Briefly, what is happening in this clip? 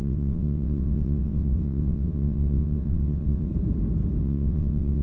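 Cabin noise inside a Boeing 737 rolling on the ground.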